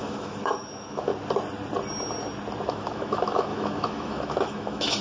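Orange juice poured from a plastic measuring cup onto crumbly scone dough in a glass bowl, with scattered light clicks and taps as the cup and bowl are handled.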